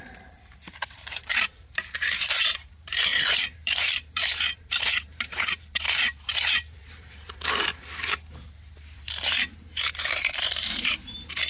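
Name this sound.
trowel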